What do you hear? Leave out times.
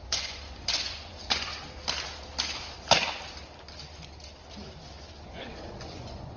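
Armoured longsword sparring.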